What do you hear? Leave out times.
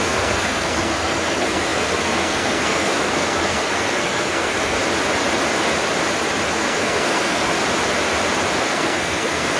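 Heavy rain pouring down in a steady, dense downpour: an even hiss with no breaks or changes.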